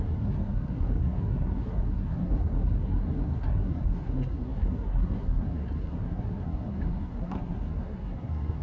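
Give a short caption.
A car driving on a city street, heard from inside the cabin: a steady low road-and-engine rumble, with a few faint clicks now and then.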